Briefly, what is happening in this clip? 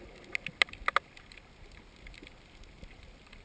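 Underwater ambience heard through a submerged action camera.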